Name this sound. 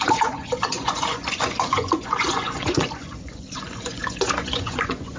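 liquid pouring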